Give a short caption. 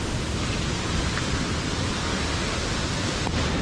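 Large waterfall's falling water making a steady, even rushing noise.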